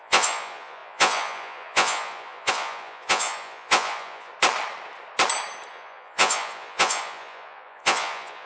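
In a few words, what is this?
pistol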